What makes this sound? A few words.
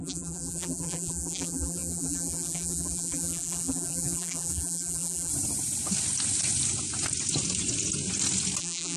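hiss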